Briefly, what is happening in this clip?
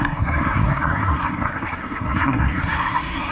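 Scuba diver breathing through a regulator underwater.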